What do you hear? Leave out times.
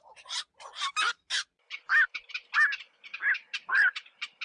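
Black-crowned night herons calling.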